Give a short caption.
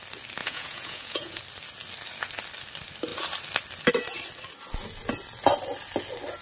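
Spiny gourd pieces sizzling as they fry in a metal wok, with a metal spatula scraping and clicking against the pan as they are stirred.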